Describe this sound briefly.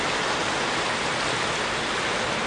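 Steady wash of sea surf on a rocky shore.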